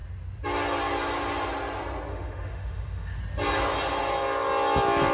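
Air horn of a Norfolk Southern diesel freight locomotive sounding two long blasts as the train approaches, over the low rumble of the train. Each blast is a chord of several tones: the first starts about half a second in and fades after about three seconds, and the second, louder one starts about three and a half seconds in and is still held at the end.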